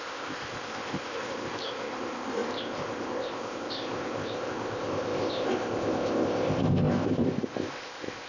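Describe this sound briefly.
A swarm of honey bees buzzing close by in a steady, dense hum.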